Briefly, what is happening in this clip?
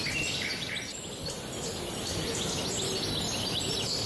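Looped nature-ambience background track: a steady high outdoor hiss.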